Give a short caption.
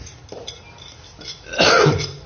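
Hands handling a small threaded pipe fitting and a roll of thread seal tape.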